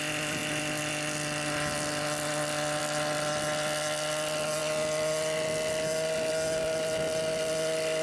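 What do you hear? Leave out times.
Helipse HE 300 unmanned helicopter's 121.6 cc two-stroke engine running with its rotors turning. The engine note climbs gradually as the rotors spool up to lift off.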